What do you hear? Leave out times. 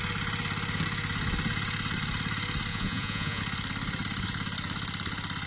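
Mini power tiller's small engine running steadily while the machine tills dry soil.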